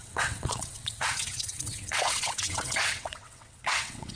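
Bare hands squelching and splashing in wet mud and shallow water while groping for fish, in a string of irregular wet bursts.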